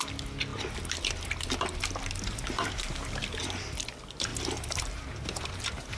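Wet slurping and eating of cold baked beans, with spoons scooping from a large stainless steel bowl and scattered sharp clicks of the spoons against the metal.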